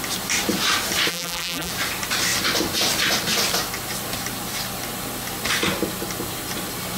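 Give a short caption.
Brush pen strokes on paper: irregular short scratches and swishes as lines are drawn, with a few sharper ticks.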